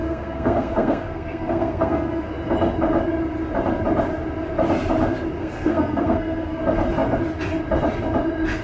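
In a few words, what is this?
freight train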